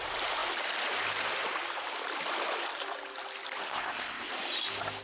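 Small sea waves washing onto the shore, one wash swelling to its loudest about a second in, with a few sharp clicks near the end.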